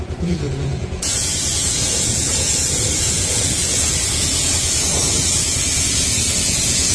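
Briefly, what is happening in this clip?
Compressed-air spray gun hissing steadily as it sprays anti-rust underbody coating.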